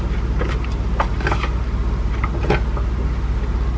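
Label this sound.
food preparation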